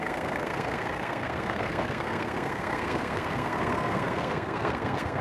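Racing go-kart's small engine running flat out, heard on board over heavy wind noise, its note rising slowly over several seconds.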